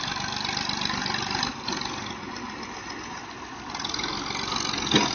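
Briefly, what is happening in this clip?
Massey Ferguson 240 tractor's three-cylinder diesel engine running under load while it manoeuvres a heavily loaded brick trolley. The revs rise and fall.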